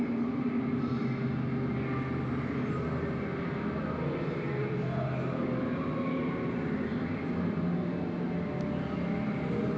Oberkassel, Düsseldorf, Deutschland - Düsseldorf, Stoschek Collection, First Floor
Inside the Stoschek Collection on the first floor during the exhibition number six - flaming creatures. The sound of an media installation by John Bock in the wide fabric hall ambience.
This recording is part of the exhibition project - sonic states
soundmap nrw - social ambiences, sonic states and topographic field recordings